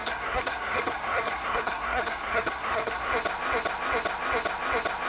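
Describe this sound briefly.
Starter cranking the Toyota GT86's engine over and over without it catching.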